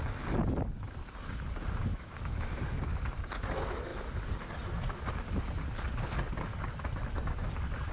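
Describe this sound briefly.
Wind buffeting the microphone, a steady low rumble broken by brief scattered rattles and crackles.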